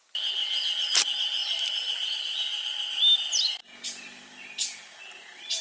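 Mountain forest ambience with birds calling over a steady high-pitched drone. The drone starts suddenly about half a second in and cuts off abruptly a few seconds later. Short, separate bird chirps follow, and there is one sharp click shortly after the drone begins.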